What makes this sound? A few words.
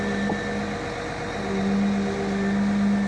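concrete vibrator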